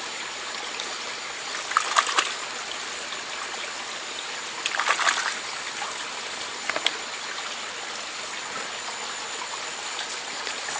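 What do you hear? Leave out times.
Small shallow forest stream trickling, with a steady high-pitched trill over it. Now and then there are short splashes and rustles as hands reach into the water and grasses.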